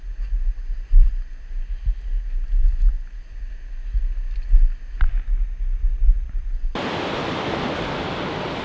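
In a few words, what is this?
surf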